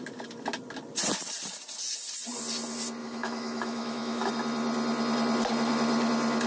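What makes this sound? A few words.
air blow gun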